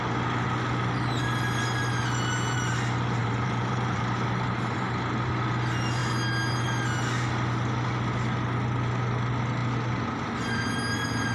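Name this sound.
boat engine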